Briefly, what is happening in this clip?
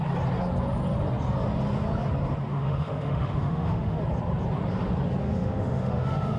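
A pack of 2-litre National Saloon stock cars racing round the oval, their engines a loud continuous drone.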